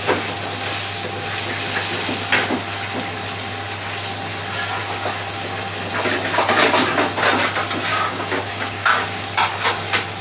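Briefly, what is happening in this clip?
A metal utensil clinks and scrapes against a cooking pot.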